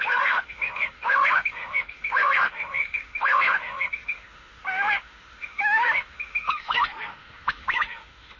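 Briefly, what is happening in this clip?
Common quail calling.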